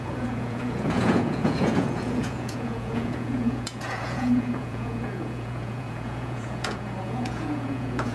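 Tongs stirring kalguksu noodles in a pan of boiling red broth: bubbling, with a sharp click of the tongs against the metal pan every second or few, over a steady low hum.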